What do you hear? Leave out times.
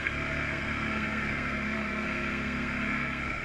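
An off-road vehicle's engine running under way, its pitch rising and falling a little with the throttle.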